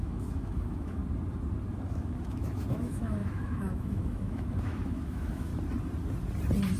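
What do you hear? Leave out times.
Steady low rumble inside a suburban electric train carriage.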